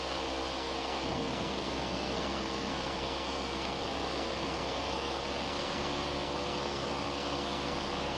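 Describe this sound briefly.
Paramotor engine and propeller running steadily in flight, its even drone laid over a constant rush of air.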